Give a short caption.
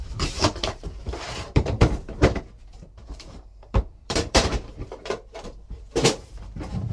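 Cardboard trading-card boxes handled on a tabletop: knocks, scrapes and sliding as an inner box is pulled from its sleeve and set down, with cards handled.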